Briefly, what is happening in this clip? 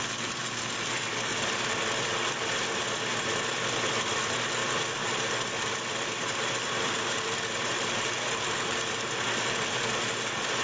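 Atlas 618 metal lathe running at steady speed, turning down a 303 stainless steel rod; a constant mechanical whine of motor and drive with several steady tones.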